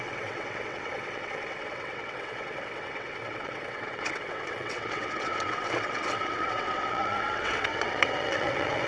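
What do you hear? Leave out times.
Motorcycle engine running while riding, its pitch rising and falling with acceleration and gear changes, over steady rushing noise, with a few sharp knocks.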